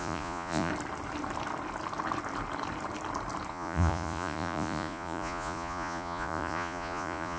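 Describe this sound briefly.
Tomato broth bubbling steadily in a wide stainless steel pan around meat-filled dough dumplings as they cook.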